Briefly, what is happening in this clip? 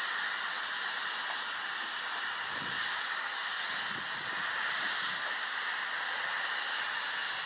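Steam hissing steadily from LNER Class Y7 0-4-0T tank engine No. 985, with no exhaust beat.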